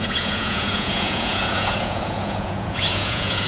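RC drift car's motor whining as it is driven, the pitch rising with throttle. The whine cuts off briefly about two and a half seconds in as the throttle is let off, then rises and holds again.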